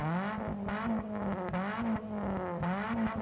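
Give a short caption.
Suzuki Swift engine revved again and again through an aftermarket axleback exhaust with dual exits.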